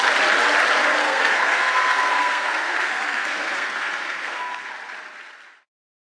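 Audience applauding, the clapping slowly fading and then cutting off about six seconds in.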